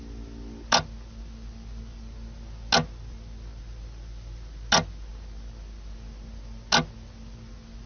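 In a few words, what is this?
clock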